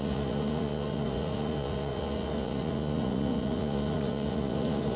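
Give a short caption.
Steady hum made of several constant tones.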